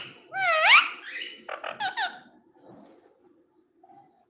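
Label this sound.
parakeet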